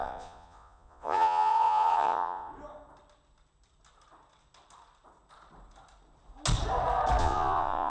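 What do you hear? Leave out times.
Kendo kiai shouts echoing in a large wooden-floored hall, with thuds from stamping footwork (fumikomi) and sharp cracks of bamboo shinai striking armour.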